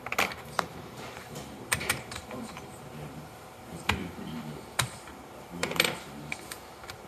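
Bicycle saddle clamp hardware (bolt, nut and clamp plates for a straight seatpost) being unscrewed and worked off the saddle rails by hand: a scattered series of sharp metal clicks and small clinks.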